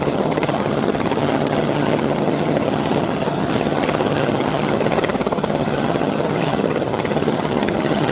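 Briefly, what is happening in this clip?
Royal Navy Westland Sea King search-and-rescue helicopter hovering close by: loud, steady rotor and twin-turboshaft engine noise with a steady whine running through it.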